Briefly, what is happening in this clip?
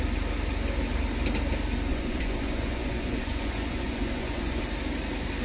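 Ambulance van's engine idling steadily while parked.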